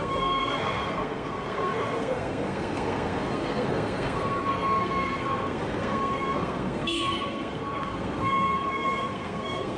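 Busy city street traffic noise, with a steady high-pitched tone held for about two seconds near the start and again through most of the second half, broken briefly a few times, and a sharp click about seven seconds in.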